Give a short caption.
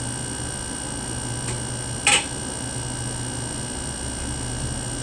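Room tone: a steady low hum under irregular sharp clicks and knocks, about a dozen in all.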